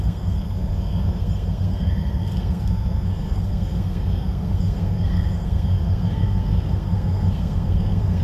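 Insects chirping in an even rhythm, about two high chirps a second, over a low steady rumble that grows slightly louder.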